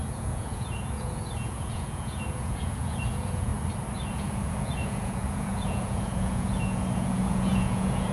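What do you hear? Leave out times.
Outdoor garden ambience.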